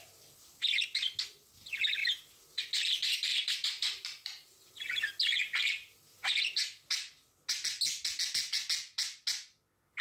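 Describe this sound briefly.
Budgerigar warbling and chattering in bursts of rapid, scratchy chirps.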